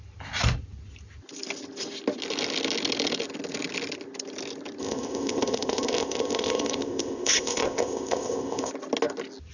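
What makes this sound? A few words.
camera shutter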